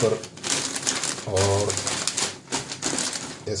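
Sheets of newspaper rustling and crackling as hands flatten and smooth them out, in a couple of short spells between bits of talk.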